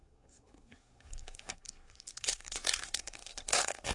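Foil wrapper of a Pokémon card booster pack being torn open and crinkled by hand. There is a soft thump a little over a second in, then several short bursts of tearing and crinkling in the second half.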